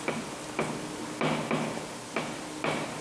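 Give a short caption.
Chalk tapping on a blackboard while writing: about seven short, faint taps at irregular spacing.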